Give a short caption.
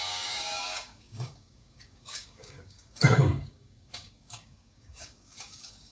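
Corded electric hair clippers buzzing steadily as they shave a man's head.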